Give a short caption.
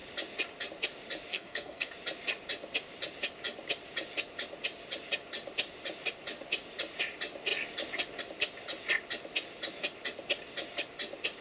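Stuart Twin Victoria model twin-cylinder mill engine running on compressed air: a quick, steady, even rhythm of sharp hissing exhaust puffs. The beats are evenly spaced, the sign of valve timing that has been correctly set.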